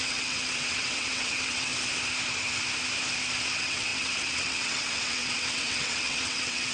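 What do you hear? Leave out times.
Suzuki Katana motorcycle engine running through a Super Combat aftermarket muffler, holding a steady, even pitch with no revving or gear changes.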